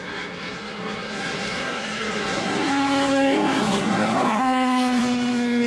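Scale RC Yakovlev Yak-55M model's radial engine running as the plane passes overhead: the drone grows louder to a peak about three and a half seconds in, then its pitch drops as it moves away.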